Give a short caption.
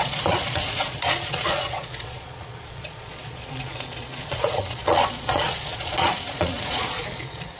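A utensil scraping and knocking in a hot wok as fried mee and kuey teow are lifted out onto a plate, over a light sizzle of oil in the pan.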